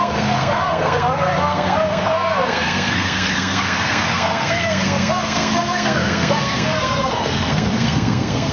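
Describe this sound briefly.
Several dirt-track race car engines running and revving at once, their pitch rising and falling over and over as the cars accelerate, back off and pass.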